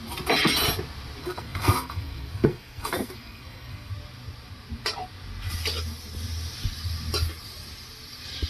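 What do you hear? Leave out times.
Metal spatula scraping and knocking against a wok while stirring chunks of pork, in irregular strokes over a steady hiss.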